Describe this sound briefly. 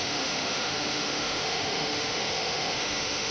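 Machinery of a PET bottle recycling and washing line running: electric-motor-driven screw conveyors and belt drives making a loud, steady mechanical din with a few faint steady hums in it.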